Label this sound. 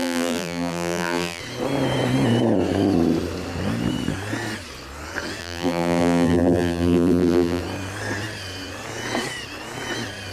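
drill mixer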